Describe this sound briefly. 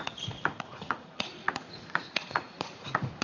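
Table tennis rally.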